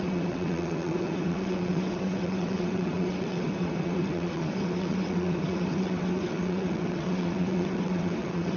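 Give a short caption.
Vibrating-knife cutting machine running as its head cuts printed sheet stock: a steady low hum with a faint high whine above it.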